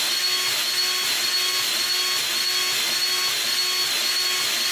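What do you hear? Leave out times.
Powered grease gun running steadily with a high whine that pulses regularly, pumping grease into the track tensioner cylinder of a CAT 304D CR mini excavator: the cylinder filling, its piston extending to tension the rubber track.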